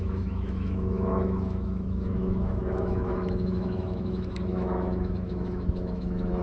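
A steady motor drone: a low hum with a stack of overtones, holding one pitch throughout.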